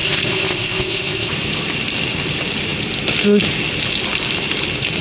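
Chopped onions frying in hot oil in a pot: a steady sizzling hiss with many small crackles and pops.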